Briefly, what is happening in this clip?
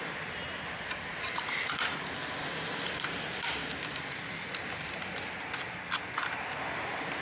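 Small metallic clicks, taps and scrapes as a 2.5-inch SSD in its metal drive bracket is handled and fitted into a laptop's drive bay with a small screwdriver.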